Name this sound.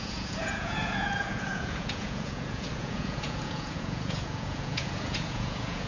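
animal call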